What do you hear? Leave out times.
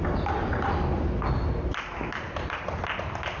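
Table tennis ball clicking off the rubber paddles and the table as the players rally.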